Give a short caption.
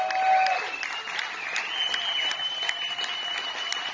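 Audience applauding.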